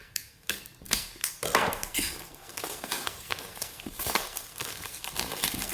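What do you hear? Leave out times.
Clear plastic shrink-wrap being peeled and pulled off a cardboard box, crinkling and tearing.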